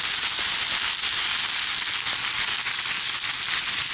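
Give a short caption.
Steak sizzling on a hot flat rock over a campfire.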